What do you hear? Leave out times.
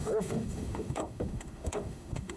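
A few sharp knocks against an aluminum boat as a walleye is handled and let go.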